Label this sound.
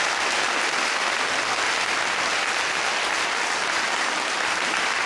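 audience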